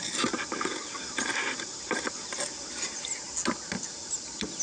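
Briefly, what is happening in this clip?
Bamboo stakes being hammered into sandy ground.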